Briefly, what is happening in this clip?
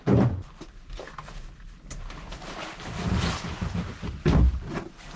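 Several knocks and thuds.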